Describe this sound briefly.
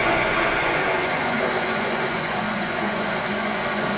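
Wood lathe motor running off a TECO Westinghouse L510 variable-frequency drive, with a steady high-pitched electrical whine over the motor hum. The drive's carrier frequency is set to its lowest value, and the whine is even worse at that setting.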